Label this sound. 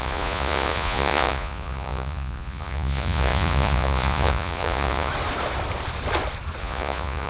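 ocean waves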